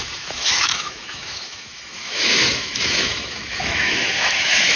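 Leaves and stems of a shrub rustling as a hand moves through them, in a few short bursts.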